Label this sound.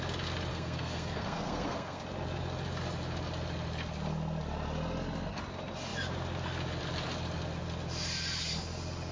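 truck engine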